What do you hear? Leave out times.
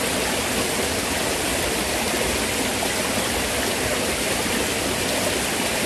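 Mountain stream running steadily over rocks, an even rush of water.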